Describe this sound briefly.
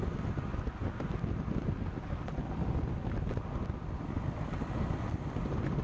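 Wind buffeting the microphone of a camera mounted low beside a moving car's front wheel, over a steady rumble of tyres on the road.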